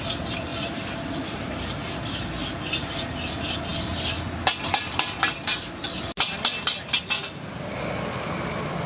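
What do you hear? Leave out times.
Egg podimas sizzling in a large wok while a long metal ladle stirs, scrapes and clanks against the pan.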